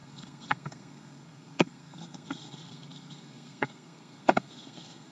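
Computer keyboard being typed on: scattered, irregular key clicks, a few sharp louder strikes among fainter taps.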